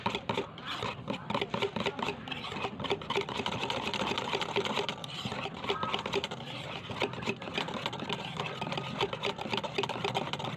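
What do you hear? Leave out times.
Wire whisk beating a thick cream cheese mixture in a stainless steel bowl: a rapid, steady clatter of the wires against the metal.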